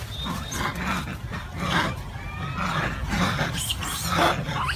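Monkeys calling: a string of short, high squeals and screeches, some sliding up in pitch.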